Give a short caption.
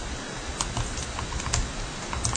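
Keys being tapped in irregular, quick clicks as a calculation is keyed in, over a steady low background hum.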